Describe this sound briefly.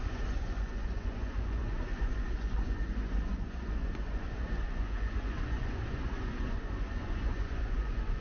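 Steady city street noise: a continuous rumble of traffic, with people's voices mixed in.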